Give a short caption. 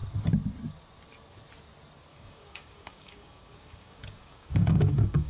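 Footsteps and handling bumps from a person walking with a handheld camera through dry weeds, in two bursts of irregular thuds and rustling with a few sharp snaps.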